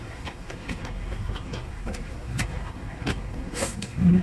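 Close-up mouth sounds of a person eating: chewing with small wet clicks and smacks at an irregular pace, and a sharper crackle about four seconds in.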